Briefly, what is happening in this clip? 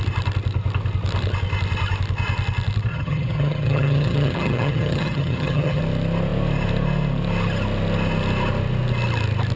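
Polaris RZR XP 900 side-by-side's 875 cc parallel-twin engine running on and off the throttle over rough trail, its pitch stepping up and down.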